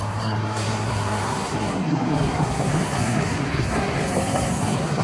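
Road traffic noise: a steady low hum with an even rush of tyre noise from cars on the road.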